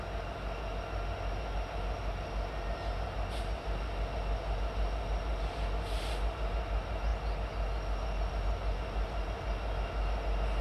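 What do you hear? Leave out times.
Diesel freight locomotives working a train.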